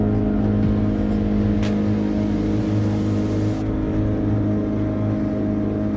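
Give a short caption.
Outboard motor on a small aluminium boat running at a steady speed under way.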